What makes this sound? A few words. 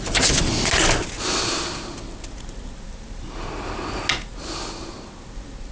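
breathing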